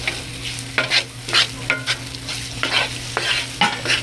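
A utensil stirring and scraping a thick, crumbly flour-and-butter roux around a cast iron skillet in quick, uneven strokes, about two or three a second, with a sizzle of the fat cooking underneath. The roux is at its early, lumpy stage, with the raw flour taste being cooked out.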